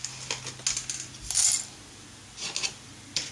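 Metal spoon scraping and tapping against a glass bowl of soaked buckwheat and seeds: a few faint scrapes and clicks, the sharpest about a second in.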